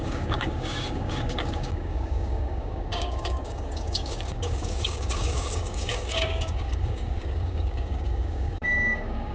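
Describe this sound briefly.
Plastic cleaner bottle being opened and handled, with clicks and rustling, over a low steady hum.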